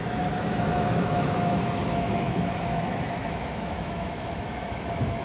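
Siemens EU44 Husarz electric locomotive and its intercity coaches running past, a steady rail rumble loudest a second or two in. Over it is a held whine that sinks slightly in pitch.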